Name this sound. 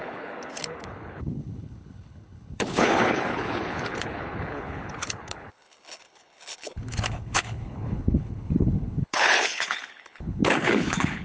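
rifle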